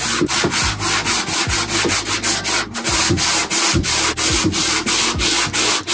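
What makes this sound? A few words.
sanding block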